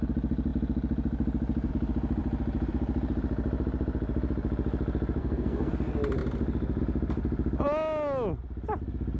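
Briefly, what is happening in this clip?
KTM 690 Duke's single-cylinder engine with an Akrapovic exhaust idling steadily in even firing pulses.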